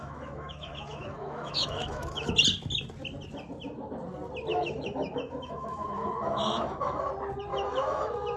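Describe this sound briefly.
Half-grown chicks peeping: quick runs of short, high cheeps from several birds at once.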